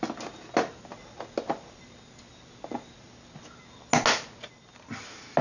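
Plastic food-container lids clicking and tapping as they are handled, pulled off and set down on a wooden table: a series of short sharp clicks, the loudest a quick double click about four seconds in.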